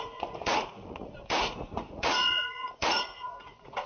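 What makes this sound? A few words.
pistol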